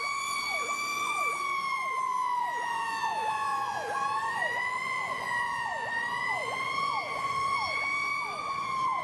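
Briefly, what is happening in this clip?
Emergency vehicle sirens on responding fire apparatus.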